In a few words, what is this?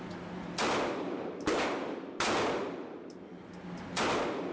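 pistol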